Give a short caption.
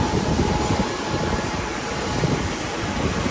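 Aluminium loading ramps clanking and knocking as they are laid and shifted on the concrete, over a steady machine hum.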